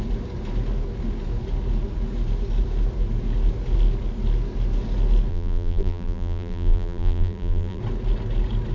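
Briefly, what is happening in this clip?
Wind rumbling on a GoPro's microphone during a slow bicycle ride, with steady road noise from the bike rolling over asphalt.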